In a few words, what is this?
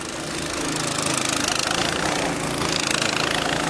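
kart engine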